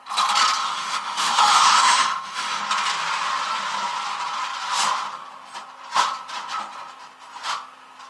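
Tow chain and metal hooks clattering and scraping on the steel deck of a flatbed tow truck for several seconds, then a few separate sharp metallic clinks.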